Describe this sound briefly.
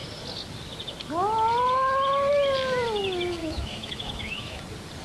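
Cats in a face-off yowling at each other: five faint, drawn-out caterwauls that rise and fall in pitch, the first two back to back.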